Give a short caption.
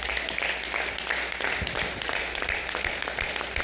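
Crowd applauding.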